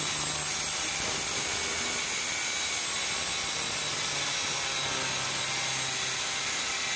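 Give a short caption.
Electric angle grinder with a cut-off disc cutting into a rusty steel truck leaf spring bar.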